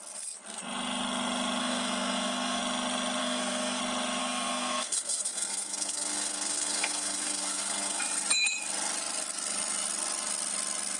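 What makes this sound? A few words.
lathe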